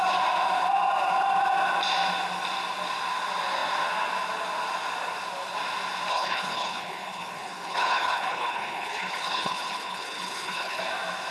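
Ice hockey play in an indoor rink: skates scraping the ice and sticks clacking, with a sharp crack about one and a half seconds in, over a steady low hum.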